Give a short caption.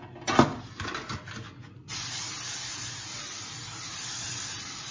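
Aerosol non-stick cooking spray hissing into cake pans in several bursts.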